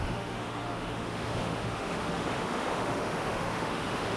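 Ocean surf washing against the jetty, with wind buffeting the microphone and a low steady hum underneath.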